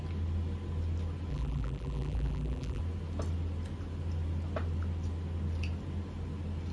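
A steady low hum, with scattered soft clicks and squishes of rice and curry being eaten by hand from plates.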